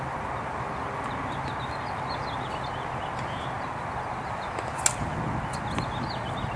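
A single sharp crack of a tennis racket striking the ball on a serve about four and a half seconds in, followed by a couple of fainter knocks. Steady background hiss with small birds chirping throughout.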